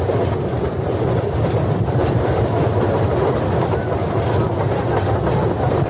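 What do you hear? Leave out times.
Narrow-gauge tourist train heard from an open carriage: wheels rolling and clattering over the rail joints in a steady run.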